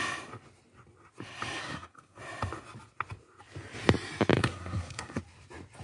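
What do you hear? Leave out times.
Heavy breathing close to the microphone, in several short breaths, over scattered clicks and scrapes of hands twisting the plastic footrest floor clips.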